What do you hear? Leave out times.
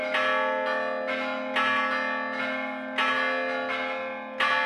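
Full peal of four church bells that are struck by hammers rather than swung.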